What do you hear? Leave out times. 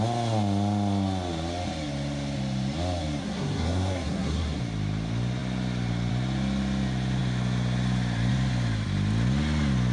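Citroën C3 WRC rally car's 1.6-litre turbocharged four-cylinder engine at low speed, the revs blipped up and down again and again.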